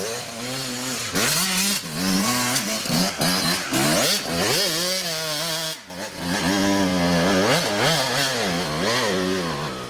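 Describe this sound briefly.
A 2003 Kawasaki KX125 two-stroke, single-cylinder dirt bike engine revs hard under load up a rough hill climb. Its pitch swings up and down repeatedly as the throttle is worked over the bumps.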